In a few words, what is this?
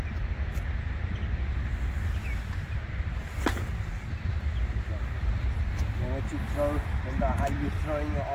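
golf shot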